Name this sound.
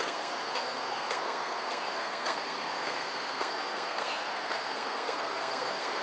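insects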